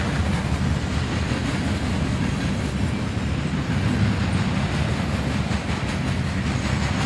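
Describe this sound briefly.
Norfolk Southern freight train's cars rolling past, their wheels clicking steadily over the rail joints over a continuous rumble.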